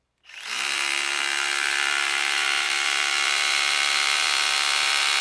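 DeWalt 12V DCH072 compact SDS Plus rotary hammer running at full trigger in rotary-hammer mode, its cut-down domed bit spinning and hammering in place against a steel test fixture. It starts about half a second in, hammers steadily and rapidly for about five seconds, then winds down near the end.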